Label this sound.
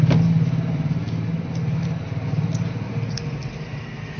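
motor vehicle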